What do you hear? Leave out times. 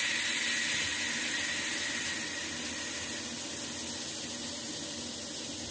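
Compressed air hissing into a boat-trailer tire's inner tube.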